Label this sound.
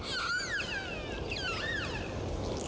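animal call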